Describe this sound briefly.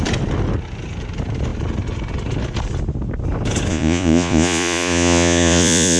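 KTM off-road dirt bike engine revving in hard bursts on a rocky climb, its pitch rising and falling with the throttle.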